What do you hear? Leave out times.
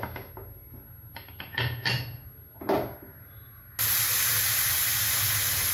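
A few light knocks.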